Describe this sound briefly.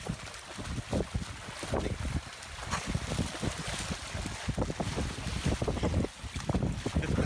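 Gusty wind buffeting the microphone, an uneven low rumble with repeated thumps.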